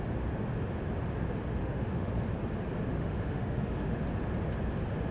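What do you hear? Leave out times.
Cabin noise of an N700-series Shinkansen running at speed through a tunnel: a loud, steady rumble and rush with a faint steady high tone.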